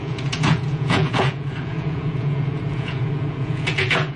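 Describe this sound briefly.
Green cabbage being peeled and cut with a chef's knife on a wooden cutting board: leaves snapping and crunching, and the blade striking the board in irregular knocks that come thicker in the later part. A steady low hum runs underneath, stepping in pitch a few times.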